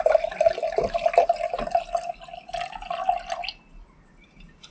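Red wine poured from a bottle into a glass, gurgling and glugging over a steady tone, the pour stopping a little under four seconds in.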